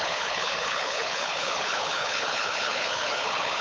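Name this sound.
hair dryer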